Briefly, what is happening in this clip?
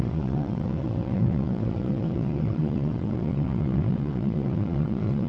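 Steady jet-engine and airflow noise heard inside the cabin of an Emirates Boeing 777 in flight, low and even with a faint hum.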